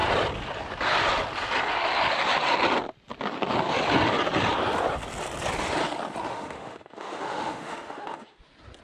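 Skis scraping across hard-packed snow in three long stretches with short breaks between, fading near the end.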